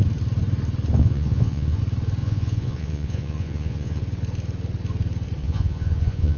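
A vehicle driving along an open highway: a steady low rumble of engine and road noise with a fast fluttering texture.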